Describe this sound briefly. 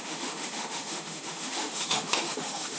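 A small brush scrubbing the solder side of a TV power-supply circuit board: steady rough rubbing with a few sharp taps. It is cleaning away solder debris after soldering, so that loose bits cannot bridge joints and cause a short.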